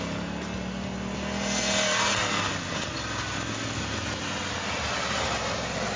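Off-road tube-frame buggy's engine revving up as it drives through loose sand, then running under load. A louder rush of engine and spinning tyres comes about two seconds in as it passes close by.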